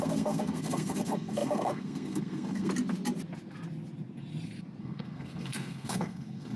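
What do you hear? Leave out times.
Metal tools clinking and knocking against a motorcycle wheel and tire changer as a tire is levered onto its rim.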